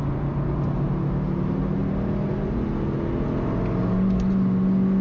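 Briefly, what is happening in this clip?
VW Golf 7.5 GTI TCR's turbocharged four-cylinder engine heard from inside the cabin, pulling hard with the revs climbing again and again through upshifts. The revs hold steady about half-way through.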